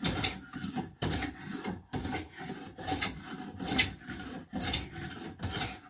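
Small hand bench plane taking repeated strokes along an oak boat knee, each pass a rasping shave of the blade through the wood, roughly one stroke a second. The planing stops just before the end.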